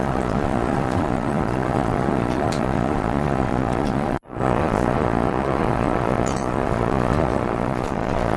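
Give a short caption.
Steady rushing cabin noise of an Airbus A350-900 in flight, the air and engine roar heard from inside the cabin, with a few faint clicks.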